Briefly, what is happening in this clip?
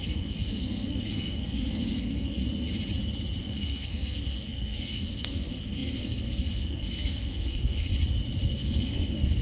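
Night insect chorus of crickets.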